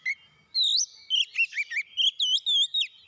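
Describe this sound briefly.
Oriental magpie-robin (kacer) singing.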